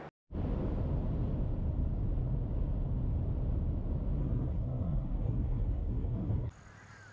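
Steady low rumble of a car driving, road and wind noise, starting suddenly about half a second in and cutting off near the end to a much quieter background.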